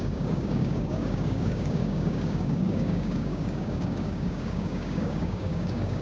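Steady low rumble of a tour boat's engine under way, mixed with wind buffeting the microphone.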